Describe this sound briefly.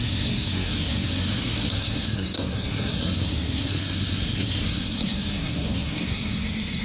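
ATV engine running under way.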